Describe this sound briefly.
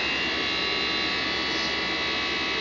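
Steady electric hum with several high whining tones from a running UV flatbed printer and its cooling equipment.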